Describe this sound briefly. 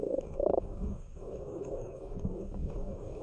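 Muffled underwater noise picked up by a camera held beneath the surface.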